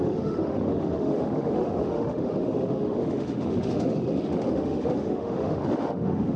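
Heavy wind buffeting on the microphone: a loud, steady, low rumbling noise.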